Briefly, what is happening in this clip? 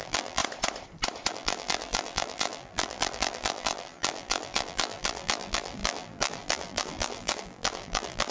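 Glock 19 pistol firing Blazer Brass 9mm 115-grain rounds as a mag dump from a 33-round magazine.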